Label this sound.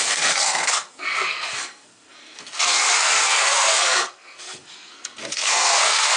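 trowel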